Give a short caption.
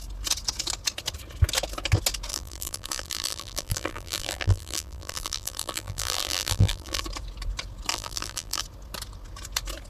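Clear plastic sleeves crinkling and cardboard photocards clicking and tapping as they are handled and slid in and out of the sleeves, with a few louder spells of crinkling.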